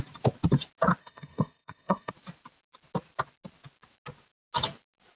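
Typing on a computer keyboard: faint, irregular key clicks, a few a second, with a louder pair of clicks near the end.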